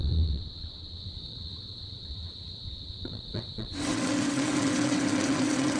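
Cicadas giving a steady, high, single-pitched drone at dusk, with wind rumbling on the microphone at first. About four seconds in this cuts to a louder hiss of coconut milk being poured into a pan of curry vegetables, over a steady low hum.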